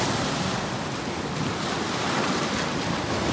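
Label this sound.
ocean waves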